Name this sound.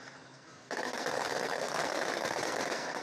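fireworks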